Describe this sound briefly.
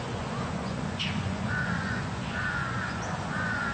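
Indochinese roller (Coracias affinis) giving its harsh, scolding, crow-like call, a series of rasping arched notes in bursts, with short sharp high notes scattered among them over a steady low background hum.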